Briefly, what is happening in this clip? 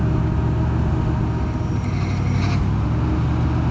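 Chevrolet 454 big-block V8 engine running steadily at idle, with a few sharp clicks and clanks over it.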